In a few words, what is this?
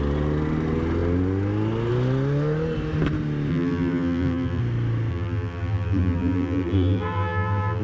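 motorcycle engine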